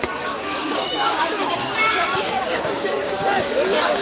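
Several footballers' voices shouting and calling to each other on the pitch during play, overlapping.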